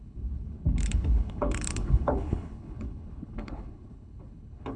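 Socket ratchet clicking and clanking on 9/16 bolts of a hydraulic cylinder as they are loosened. There is a sudden clank right at the start, a louder stretch of clicking and scraping about one to two seconds in, and a few more clicks near the end.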